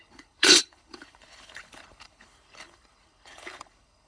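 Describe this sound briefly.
A small knife scraping and peeling the dry skin off an onion.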